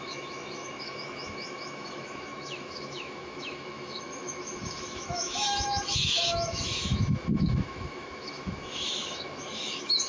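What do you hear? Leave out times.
Birds chirping in quick repeated trills over a steady faint high tone.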